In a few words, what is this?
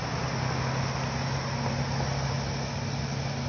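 cricket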